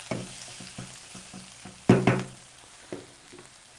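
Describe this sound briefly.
Chopped onion, capsicum and tomato sizzling as they fry in a non-stick kadai.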